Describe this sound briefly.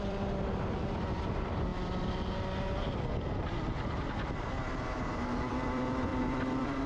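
Racing kart engine running at high revs, heard from onboard with a rush of wind and road noise; its pitch holds, dips.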